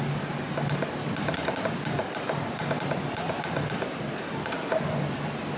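Repeated faint clicks of a thumb pressing a button on a Ulanzi VL49 RGB pocket LED light, about three presses a second, stepping its colour temperature down. The clicks stop near the end.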